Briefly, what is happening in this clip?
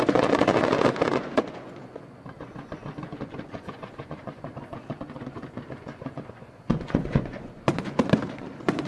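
Professional fireworks display: aerial shells bursting in rapid volleys with dense crackling.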